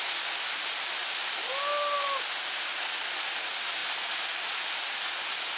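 Waterfall rushing and splashing onto rocks and into the pool below in a steady, loud roar of water. About one and a half seconds in, a person's short held voice call sounds briefly over it.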